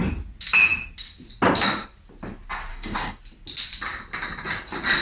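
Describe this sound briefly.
Glass beer bottles knocking and clinking as they are handled while home-brewed beer is bottled: a run of irregular knocks with brief ringing glass clinks.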